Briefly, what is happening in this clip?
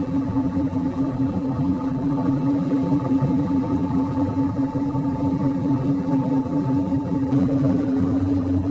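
Off-road jeep driving at steady highway speed, heard inside the cab: a constant drone of engine and tyre noise with a steady hum.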